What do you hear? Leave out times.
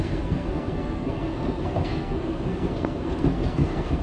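Berlin U-Bahn F79 subway car running at speed between stations, heard from inside: a steady rumble of wheels on rail with faint steady tones and occasional short clicks over the track.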